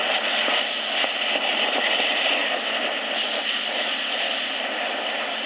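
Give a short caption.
SPRAYtec UMAP 60 mist cannon running, its fan blowing a jet of water fog: a steady, even rushing noise like a jet engine.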